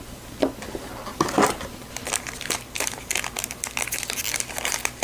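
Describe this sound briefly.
Foil trading-card booster pack being torn open and crinkled by hand, with cards sliding and flicking against one another: a run of short crackles.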